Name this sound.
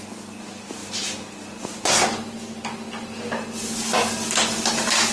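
mixing bowl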